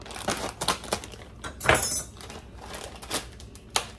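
Container of grated Parmesan cheese being handled and shaken over a bowl of pasta salad: a few sharp plastic clicks and knocks, the loudest about two seconds in.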